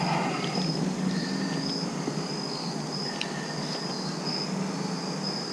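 Insects trilling steadily in a pulsing high chorus, with a single sharp click a little past the middle as a handlebar mirror is handled.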